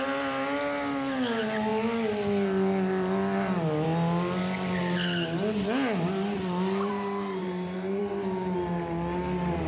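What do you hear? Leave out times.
Stunt sportbike engine held at high revs, its pitch wavering and dipping briefly several times as the throttle is worked.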